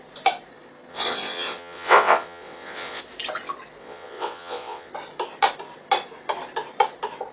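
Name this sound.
water pouring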